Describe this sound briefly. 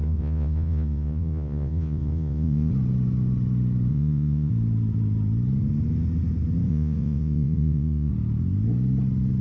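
Sport motorcycle engine heard from on board while riding, its revs dropping and rising several times.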